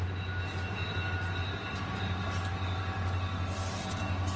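A train passing: a loud, steady, low rumble with thin high-pitched tones from the wheels, like faint squealing, and a few sharp clicks.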